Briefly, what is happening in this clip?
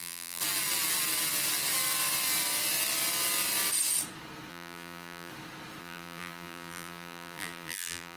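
Pulsed fiber laser (20-watt MOPA) marking aluminium.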